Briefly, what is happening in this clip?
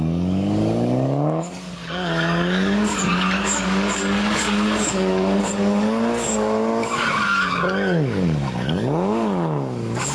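Mitsubishi Lancer Evolution's turbocharged 4G63 four-cylinder engine held at high revs during a drift, with tyres squealing and skidding.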